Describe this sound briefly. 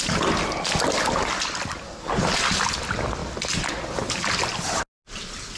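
Wader-clad footsteps sloshing through wet silt and water, with water trickling and dripping, as a run of irregular splashy strokes.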